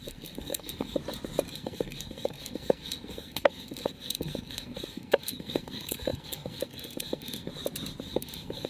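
Rolling pin rolling out a roti on a round board, the pin knocking and clicking against the board in an uneven run of light knocks, a few a second.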